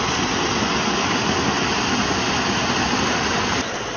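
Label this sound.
ambient noise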